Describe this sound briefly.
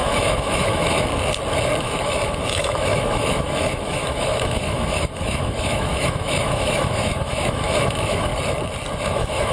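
Steady wind rush and road rumble of a road bike riding at speed, picked up by a handlebar-mounted GoPro, with a few short knocks from bumps in the ride.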